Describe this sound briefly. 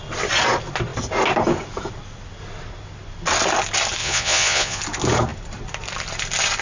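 A circuit board and its newly fitted transformer being handled and turned over on a workbench: irregular scraping and rustling with a few sharp clicks and knocks.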